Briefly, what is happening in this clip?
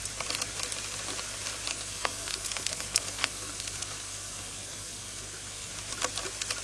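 Thunderstorm.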